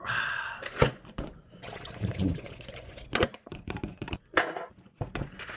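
Liquid sounds from a can of carbonated energy drink being handled and drunk from, with a short hiss near the start and a few sharp clicks and knocks of the can.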